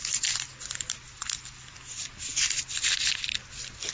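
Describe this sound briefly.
Folded paper instruction leaflet rustling and crinkling as it is handled, in many short, irregular crackles.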